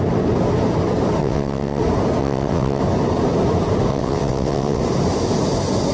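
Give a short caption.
Steady rushing roar of a small waterfall and stream.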